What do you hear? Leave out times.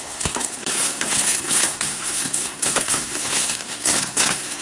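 Rustling and crackling of leaves, twigs and thin bamboo sticks being pushed through and handled, with many irregular snaps and clicks.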